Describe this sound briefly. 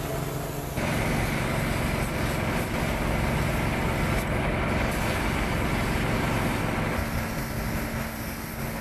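Compressed-air paint spray gun hissing steadily as it sprays paint, over a steady motor drone; the sound shifts abruptly several times.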